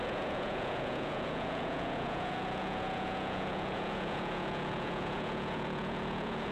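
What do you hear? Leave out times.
Racing kart engine heard from onboard, loud and close, its pitch rising steadily through most of the clip as the kart accelerates.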